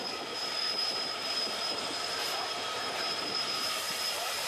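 A passenger train rolling slowly over station trackwork, heard from an open coach doorway: a steady high-pitched wheel squeal over the rumble of the wheels on the rails.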